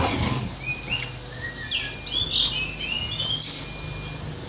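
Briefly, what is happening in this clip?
Small birds chirping in short bursts, several times over.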